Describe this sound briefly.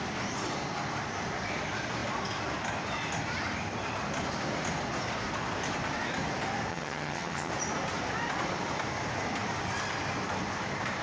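Children's train ride rolling along its track with a steady rumble and rattle, mixed with voices in a busy play hall.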